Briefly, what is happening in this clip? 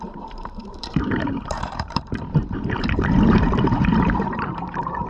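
Scuba diver breathing through a regulator underwater: about four breaths, each a short hiss on the inhale and a longer burst of bubbling on the exhale.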